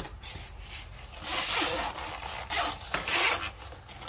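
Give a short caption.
Zipper on a soft nylon pistol case being pulled open in several hissing strokes.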